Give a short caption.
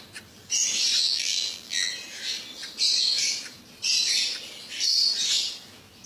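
Lovebirds calling.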